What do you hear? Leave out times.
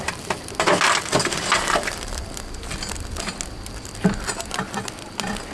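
Hot charcoal briquettes clinking and scraping as they are handled at a metal chimney starter and moved with tongs on a cast-iron Dutch oven lid.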